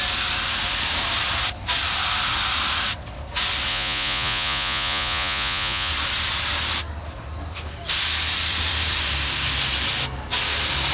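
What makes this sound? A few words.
spray paint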